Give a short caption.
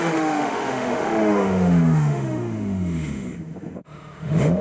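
BMW S52 3.2-litre straight-six, swapped into an E36, being free-revved in short blips through its exhaust, first on stock headers.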